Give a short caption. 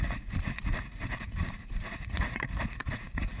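Running footsteps on a dirt trail: a quick, even series of thuds, picked up through a chest-mounted GoPro action camera that moves with the runner's body.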